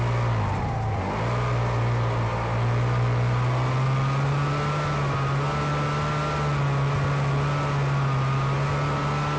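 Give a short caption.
Snowmobile engine running as the sled travels along a trail, heard close up from on board.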